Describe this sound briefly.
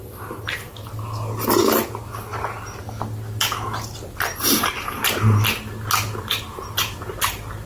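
Close-miked eating sounds: a plastic spoon clicking and scraping in takeout containers of rice and hot soup, with chewing.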